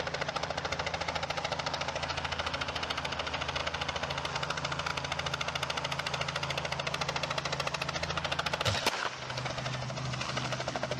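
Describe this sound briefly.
Light two-bladed helicopter running, its rotor beating in a rapid steady chop.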